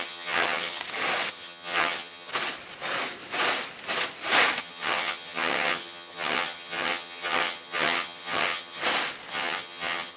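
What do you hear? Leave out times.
A stiff bundle broom of dried fronds sweeping sawdust, wood shavings and dry leaves over dirt ground.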